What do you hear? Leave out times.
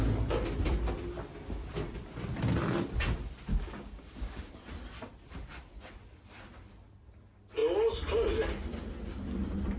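Orona traction lift's automatic sliding doors opening at the third floor.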